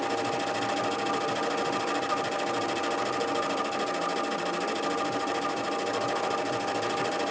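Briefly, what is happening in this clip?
Metal lathe running with a carbide-tipped tool taking an interrupted cut along a thin metal bar: a steady machine noise with a constant high whine.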